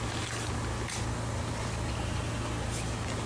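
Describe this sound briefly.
Handling of a styrofoam shipping cooler and the plastic fish bags inside it: scattered clicks, creaks and crinkles.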